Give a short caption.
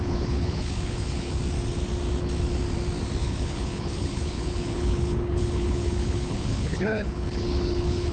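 Gravity-feed spray gun on compressed air hissing in repeated bursts as the trigger is pulled and released, laying paint onto a fibreglass body. A steady hum and low rumble run underneath.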